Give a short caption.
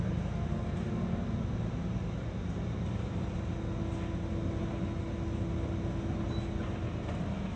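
City bus on the move: a steady low rumble.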